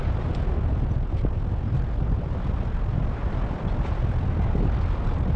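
Wind buffeting the microphone: a steady low rumble, with a few faint small ticks.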